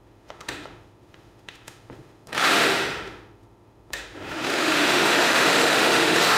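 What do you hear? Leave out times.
Electric drill with a 10 mm bit boring into a wooden chair frame to take screws.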